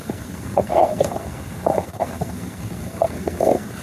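Handling noise from a phone camera being set up: a sharp knock at the very start, then scattered faint taps and rubs against the phone.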